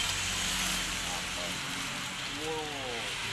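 Rustling of a kraft paper envelope being opened and a plastic-wrapped packet drawn out of it, over a steady low hum like an idling engine; a short voice sounds about two and a half seconds in.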